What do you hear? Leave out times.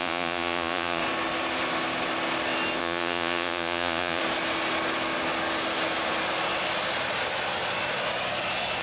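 Claas Jaguar 970 forage harvester's MAN V8 diesel running under load while chopping maize.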